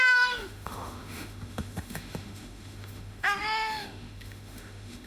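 Long-haired tabby cat meowing twice: a long meow at the start, then a shorter one about three seconds in.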